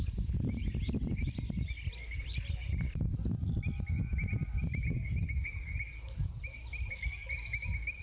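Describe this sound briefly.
Insects chirping in steady, fast-pulsed trills, with a few bird calls above them, over a loud low rumble.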